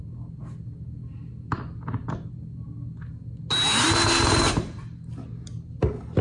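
Craftsman cordless drill driving a screw into a pine furniture panel in one burst of about a second, its motor whining steadily. Before and after it come a few light taps and knocks of the parts being handled.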